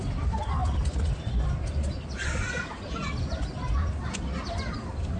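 Outdoor ambience: a low wind rumble on the microphone with a few faint bird chirps and calls, one of them stronger about halfway through.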